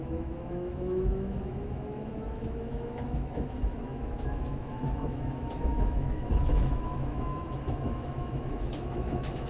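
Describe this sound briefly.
Onboard sound of a Hakodate City Transportation Bureau 3000-series inverter-controlled streetcar pulling away.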